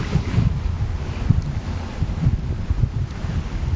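Wind on an outdoor microphone: a low rumble that rises and falls in gusts, with no voice over it.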